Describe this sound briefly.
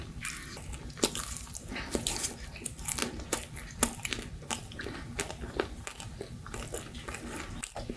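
Close-miked chewing of pizza.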